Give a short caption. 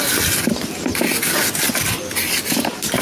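Knives slicing crisp green bell peppers held in the hand, with a few sharp clicks and taps.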